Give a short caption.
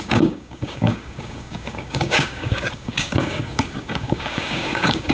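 Cardboard box being opened and handled by hand: an irregular series of taps, scrapes and rustles as the flaps are pulled open and the contents are touched.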